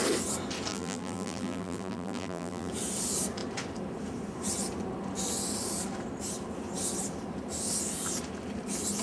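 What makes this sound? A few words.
spray can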